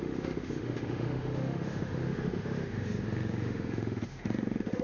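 Small pit bike's single-cylinder engine running at a steady idle, then dropping briefly about four seconds in before revving louder as the bike is put into first gear and pulls away.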